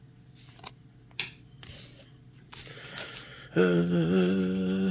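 A few faint clicks of cards being handled, then near the end a man humming one steady low note for about a second and a half.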